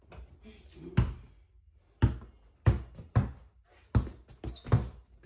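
Basketball dribbled on a bare concrete floor: sharp bounces at an uneven pace, about eight of them, the first a little over half a second in.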